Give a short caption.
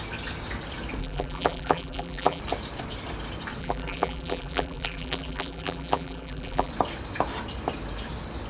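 Kitchen knife slicing an onion on a cutting board.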